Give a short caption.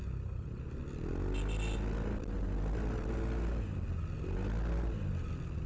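Yamaha Aerox 155 scooter's single-cylinder engine and exhaust, heard from the rider's seat, running through stop-and-go riding.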